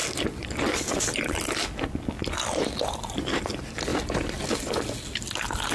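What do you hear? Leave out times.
Close-miked crunchy bites and chewing of crumb-coated fried rolls dipped in a creamy white sauce. The crackling crunches come in quick runs throughout, with wetter chewing between them.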